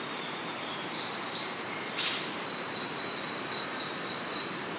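Birds calling: thin, high whistled notes held for a few seconds, then two short harsh calls about five seconds in, over a steady background hiss.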